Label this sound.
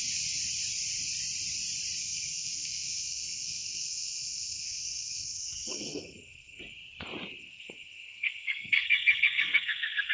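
bird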